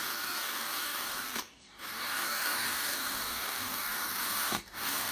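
Chinese-made Makita-branded 18 V cordless drill spinning its bit freely with no load, the motor whining steadily. The trigger is released about one and a half seconds in and squeezed again a moment later, the whine rising as it spins up. Near the end it stops and starts once more.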